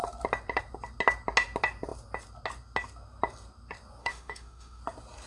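Wooden spatula tapping and scraping diced onion out of a ceramic bowl into a cast-iron skillet: a quick, irregular run of light clicks, several a second, many with a short ring.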